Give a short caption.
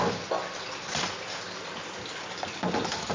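Several sharp, irregular knocks and clicks, about six in all and bunched in two groups, over a steady faint hiss.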